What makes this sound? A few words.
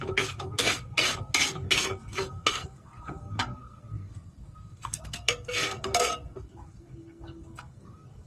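spatula and wok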